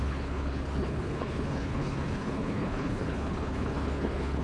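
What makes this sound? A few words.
airplane engine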